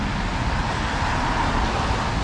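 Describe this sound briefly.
Road traffic on a wet, slushy street.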